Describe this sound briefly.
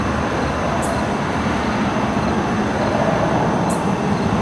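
Outdoor night ambience.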